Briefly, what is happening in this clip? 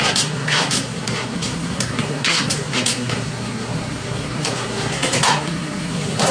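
Irregular clinks and knocks of utensils against metal pans as smoked pork butt is pulled and picked over by hand, over a steady low hum.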